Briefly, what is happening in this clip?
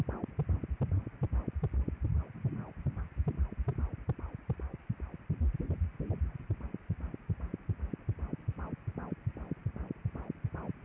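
Fetal heartbeat played through an ultrasound scanner's pulsed-wave Doppler.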